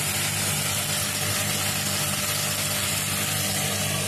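Soy-sauce-marinated chicken drumsticks sizzling steadily in oil in a nonstick wok over a low flame, a soft even hiss that eases slightly near the end.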